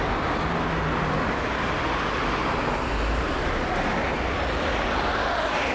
Rijeka, Croatia, Night Of Museums - Night of Museums - Sound Walk 1
Night of Museums 2017 Rijeka
27 January 2017